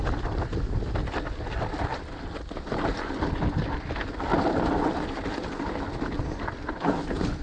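Mountain bike rolling fast down rocky singletrack: tyres crunching over loose stones and the bike rattling with many small knocks, over a low rumble of wind on the microphone.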